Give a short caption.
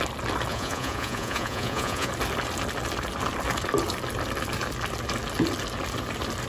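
A pot of ground-meat, bean and vegetable stew simmering with a steady soft bubbling, and a ladle stirring it that knocks against the pot a few times.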